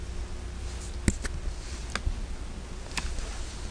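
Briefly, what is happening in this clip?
A handful of sharp, scattered taps and knocks, about five of them at uneven intervals, over a low steady rumble and a faint hum.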